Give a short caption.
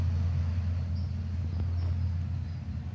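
A low, steady engine rumble that shifts slowly in pitch, with faint short high chirps scattered above it.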